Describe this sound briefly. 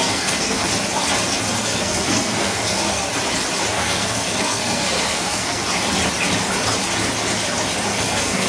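A steady, even rushing noise that holds at one level throughout, with a faint low hum beneath it.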